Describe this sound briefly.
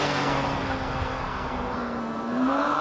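E36 BMW M3's straight-six engine revving hard under acceleration, its pitch climbing through each gear and dropping at the shifts.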